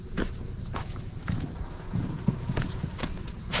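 Footsteps and scuffs on bare rock, with scattered short knocks, as someone walks across a rocky shore. A louder knock comes just before the end as he reaches the landing net lying on the rock.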